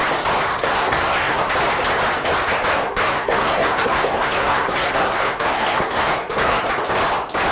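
Audience applauding loudly, many hand claps running together into a steady dense patter.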